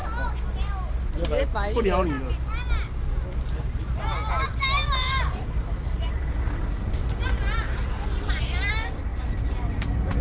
大園海濱休憩區, Dayuan Dist., Taoyuan City - Sightseeing fishing port
Sightseeing fishing port, Visitors, Child, Aircraft sound